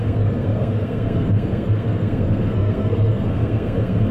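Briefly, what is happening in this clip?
Running noise inside an E257-series electric limited express train moving at speed: a steady rumble and hum of the car rolling along the track, with a few faint clicks.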